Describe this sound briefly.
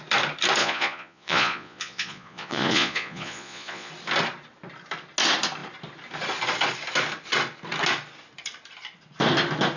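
Plastic spacers and seed beaks of a Polyplanter Jr. seeder being pushed and slid off, making clusters of clicks and clatter with short pauses between them.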